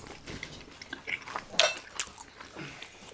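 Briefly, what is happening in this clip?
A person biting into and chewing a piece of grilled peri peri chicken close to the microphone.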